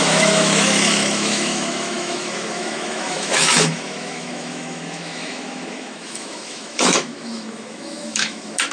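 A steady motor hum that slowly fades away over about five seconds, with a sharp knock midway and another near the end, then a few light clicks.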